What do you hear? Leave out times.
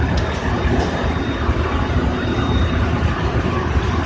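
Electric multiple-unit train running steadily at speed on open track, a continuous low rumble of running gear and wheels on rails heard from inside the front car behind the driver's cab, with a few faint ticks along the way.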